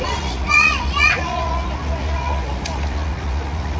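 Children's high voices calling and chattering, most of it in the first second and a half, over a steady low background rumble.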